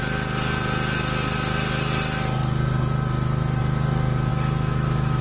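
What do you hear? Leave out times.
Tractor engine running steadily at an even speed as the tractor drives along the road, with a constant pulsing drone.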